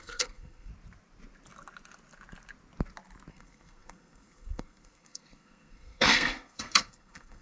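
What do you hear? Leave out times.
Metal kettle and glass tea things being handled: a few separate metallic clinks and rattles.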